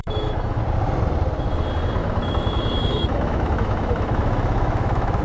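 A brief burst of TV-static glitch effect, then steady motorcycle engine and street traffic noise with a strong low rumble. A thin, high steady tone sounds for about a second and a half near the middle.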